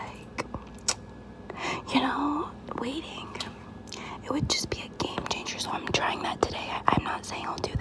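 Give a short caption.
A woman whispering close to the microphone, broken by many short sharp clicks and taps scattered throughout.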